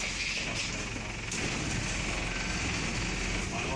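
Wright StreetLite Max micro-hybrid single-deck bus pulling away, heard from inside the saloon: a few sharp knocks in the first second and a half, then a low engine rumble that builds and holds as the bus moves off.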